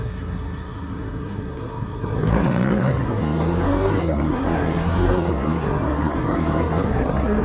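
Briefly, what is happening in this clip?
2010 Triumph Bonneville T100's parallel-twin engine pulling away and accelerating.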